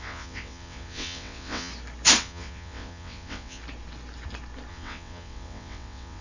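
A person chewing a mouthful of fried chicken and rice, close to the microphone, with small clicks throughout. One sharp, loud click comes a little over two seconds in.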